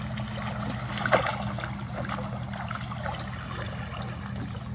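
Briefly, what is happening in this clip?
Shallow water splashing, sloshing and trickling as a woven bamboo fishing basket is dipped and dragged through a flooded rice field and lifted out to drain.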